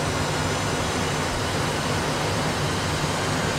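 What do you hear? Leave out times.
Steady cockpit background noise in an Airbus A320 full flight simulator: an even rush with a low hum underneath, unchanging throughout.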